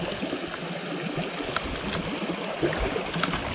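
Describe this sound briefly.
A small, shallow stony stream running over a riffle: a steady rush of water.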